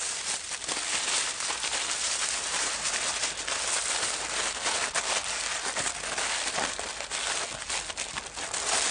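Triple-layered aluminium foil crinkling and crackling continuously as it is rolled and folded tightly around a potato by hand.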